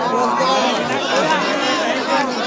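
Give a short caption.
A large crowd of spectators talking over one another: a dense, steady chatter of many voices.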